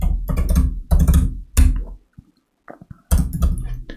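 Typing on a computer keyboard: quick runs of keystrokes for about two seconds, a pause of about a second, then one more short run.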